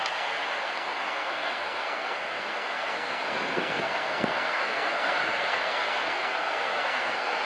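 Steady wash of breaking surf mixed with strong wind, a little louder from about halfway through.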